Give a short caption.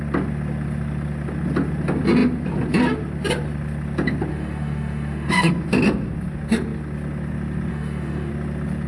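Heavy diesel engine idling steadily with an even low hum.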